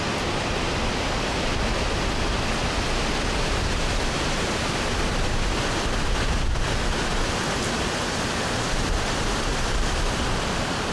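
Steady rushing wind, with low gusts buffeting the microphone that swell and fall, the strongest about six seconds in.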